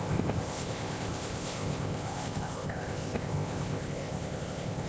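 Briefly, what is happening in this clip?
Small fishing boat's motor running steadily while under way, with wind buffeting the microphone and water rushing past the hull.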